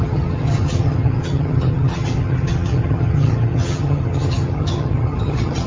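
Metal fork tines pricking the skin of a raw potato, a scatter of faint soft ticks, over a steady low hum.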